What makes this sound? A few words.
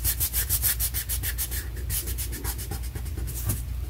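sticker rubbing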